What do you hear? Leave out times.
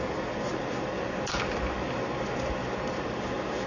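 Charcoal scratching and rubbing on paper in faint, short strokes over a steady low hum.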